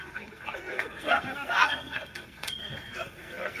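Several people chatting casually, with bits of laughter.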